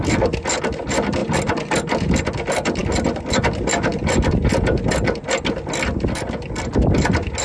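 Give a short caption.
Hand ratchet wrench clicking rapidly as the mounting nut of a replacement semi-truck air spring is tightened down.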